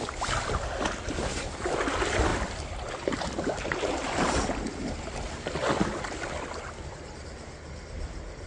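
River water sloshing and splashing in irregular bursts, with wind on the microphone. It dies down to a quieter, steady rush about six and a half seconds in.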